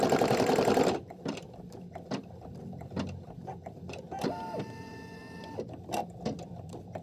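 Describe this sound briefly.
Brother PE800 embroidery machine stitching a patch, its needle running steadily.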